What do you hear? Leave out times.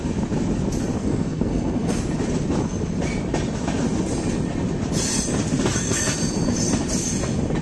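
Passenger train running on the rails: a steady, loud rumble of wheels and carriages.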